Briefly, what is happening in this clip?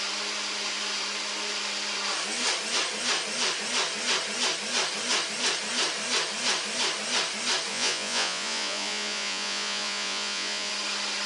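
Electric countertop blender running steadily as it blends a smoothie of banana, oats, yogurt, blueberries, spinach and water.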